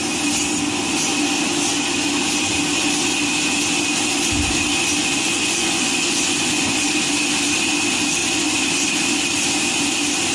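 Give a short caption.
Horizontal band sawmill running steadily as its blade cuts lengthwise through a neem log: a constant-pitched mechanical whine over a sawing hiss.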